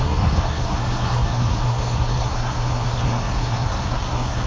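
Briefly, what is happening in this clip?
Steady low rumble and hiss from a wood-pellet-fuelled wood-gas camp stove burning under a pot of water just short of the boil, with breeze buffeting the microphone.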